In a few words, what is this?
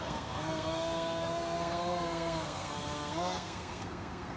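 small engine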